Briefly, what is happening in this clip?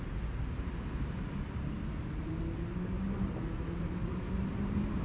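Steady rumble of distant city traffic.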